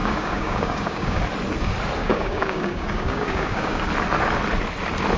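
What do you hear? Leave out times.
Mountain bike ridden fast down a rough dirt singletrack, heard from the rider's own camera: steady wind rush on the microphone, with tyre noise on dirt and the bike rattling and knocking over bumps.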